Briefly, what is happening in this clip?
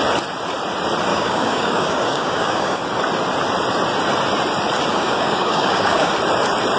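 Fast-flowing, churning river water rushing steadily past the bank, a loud even wash of water noise.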